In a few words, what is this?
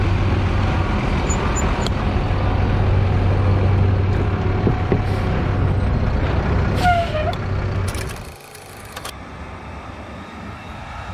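concrete mixer truck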